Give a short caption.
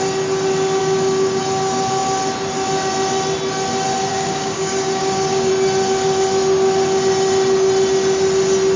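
Biesse Rover K CNC router running while machining wood, its spindle giving a steady pitched whine over an even rushing noise.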